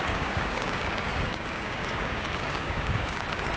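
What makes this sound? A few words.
rain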